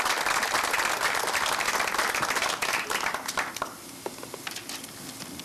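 Audience applause for a finished speech, dense at first, thinning to a few scattered claps and dying out about three and a half seconds in.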